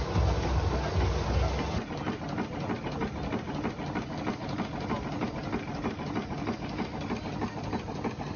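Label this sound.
steam engine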